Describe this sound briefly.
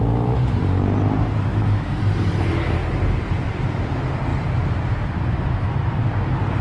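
City street traffic: motor vehicles running and going past.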